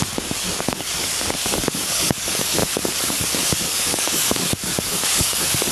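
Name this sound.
steam locomotive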